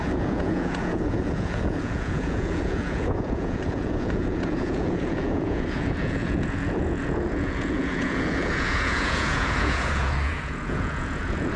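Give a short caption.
Wind buffeting the camera's microphone as a bicycle rides along a road shoulder, with car traffic going by.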